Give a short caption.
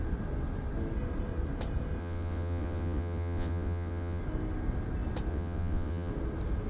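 Steady low rumble of road traffic, with a few faint clicks scattered through it.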